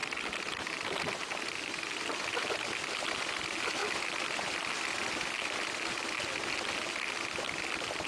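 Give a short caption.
Steady rushing noise of a mountain bike coasting fast downhill on asphalt: wind on the microphone mixed with the tyres running on the road, with a few light clicks.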